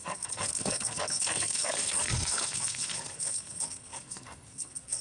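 A dog scrambling over loose rocks on a shoreline: clattering stones and scraping paws, loudest about two seconds in, then thinning out.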